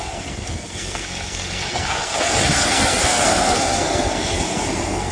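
Small sea waves breaking and washing over a pebble shore, one wash swelling about two and a half seconds in. A low steady hum runs underneath.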